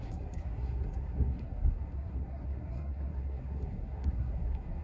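Car rumbling steadily at low speed, road and engine noise heard from inside the cabin, with a few faint clicks and rattles.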